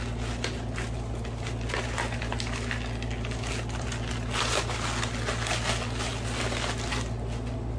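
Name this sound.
rustling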